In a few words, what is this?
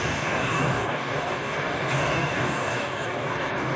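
machinery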